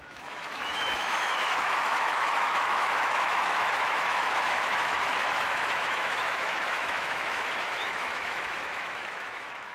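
Crowd applause that swells up over the first two seconds, holds, then slowly fades out near the end.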